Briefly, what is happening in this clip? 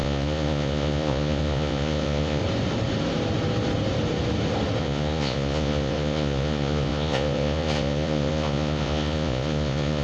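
Train running along the track: a steady low rumble of wheels on rails with a steady hum underneath, and a few sharp clicks.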